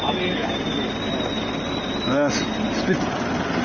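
Truck-mounted aerial lift running as its boom swings: a steady low machine hum with a faint, thin, steady high whine from the hydraulic drive, and a small click near the end.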